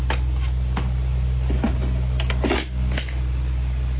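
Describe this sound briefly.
Farrier's hand tools working a horse's hoof on a hoof stand.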